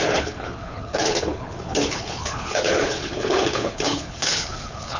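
Sharp plastic clicks and clacks, about five spread out, from a plastic fingerboard storage case and fingerboard being handled on a wooden floor.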